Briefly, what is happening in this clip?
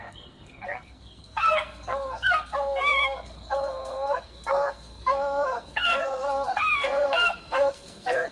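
Young beagle hounds baying on a rabbit track: a run of barks, several voices at times overlapping.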